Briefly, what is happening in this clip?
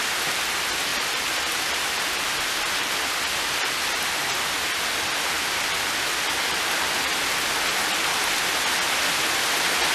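Heavy rain falling steadily, a dense even hiss with no single drops standing out.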